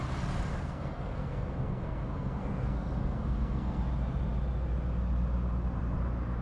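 Road traffic passing on a wide multi-lane road: a continuous rush of noise, with a heavy low rumble that builds about two and a half seconds in.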